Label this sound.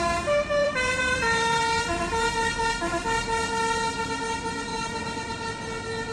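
bus horn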